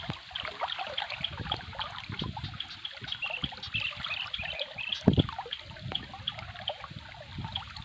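Water trickling and splashing around hands working in waist-deep river water, with many small drips and one louder thump about five seconds in.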